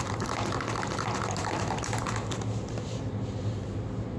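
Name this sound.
slime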